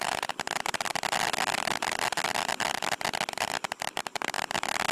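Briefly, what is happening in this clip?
A 1.4G consumer fish fountain firework spraying sparks.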